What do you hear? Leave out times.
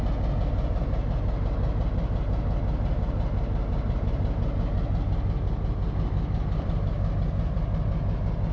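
Diesel switcher locomotive's engine running steadily close by as it moves slowly with its cars.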